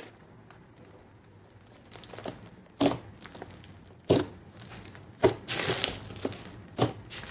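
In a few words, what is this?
slime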